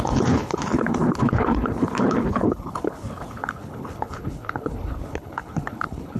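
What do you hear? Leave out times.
River water heard through a submerged camera: a sudden muffled plunge.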